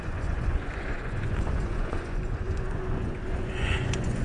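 Riding noise from an electric scooter on a gravel path: a steady low rumble of wind buffeting the microphone and off-road tyres on gravel, with a faint steady hum through the middle and a single short click near the end.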